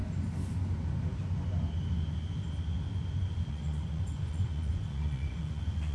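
Steady low rumble of a moving passenger train heard from inside the carriage, with a freight train's wagons passing just outside the window. A faint, thin high whine comes in about one and a half seconds in and holds steady.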